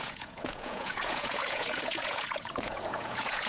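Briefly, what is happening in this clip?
Hands squeezing and crumbling lumps of reused cement in a plastic tub of water: irregular sloshing, trickling and splashing.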